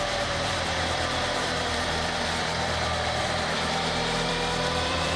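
Kawasaki ZRX motorcycle's inline-four engine running at a steady cruise, its pitch sagging a little and then climbing again near the end, under a constant rush of wind and road noise.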